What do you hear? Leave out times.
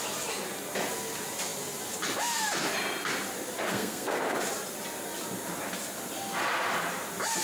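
Factory assembly-line work on pinball playfields: irregular clatter and knocks of parts and hand tools, with several short bursts of hiss.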